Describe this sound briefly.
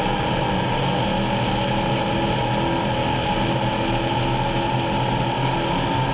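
Engines of a Skater 368 Supercat offshore racing catamaran running flat out at a steady race speed, a loud, even drone heard from inside the enclosed cockpit.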